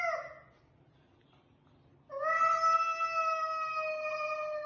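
A cat yowling in long drawn-out calls, a threat yowl in a standoff with another cat. The first call's pitch drops as it ends just after the start. After about two seconds of quiet, a second, steadier yowl lasts about three seconds.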